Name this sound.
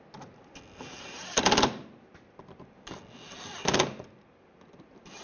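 impact driver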